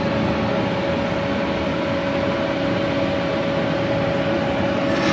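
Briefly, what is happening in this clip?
Switched-on Multipro MIG-MAG 250NF G-KR inverter welder idling, not welding.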